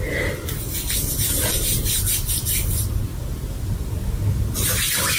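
Hands rubbing together, working foaming hand-sanitizer mousse into the skin: a faint, soft scratchy rubbing that grows louder near the end.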